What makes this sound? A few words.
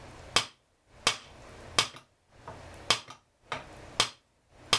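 hammer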